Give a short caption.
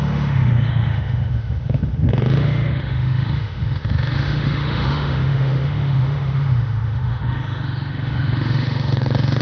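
KTM EXC-F 450 four-stroke single-cylinder engine running as the bike is ridden.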